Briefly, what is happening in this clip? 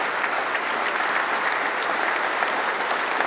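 Sustained audience applause: many people clapping in a dense, even patter that does not let up.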